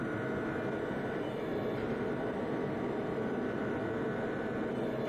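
An electric 8-ton log splitter's motor and hydraulic pump, converted to a forging press, running steadily as the dies squeeze a hot steel billet.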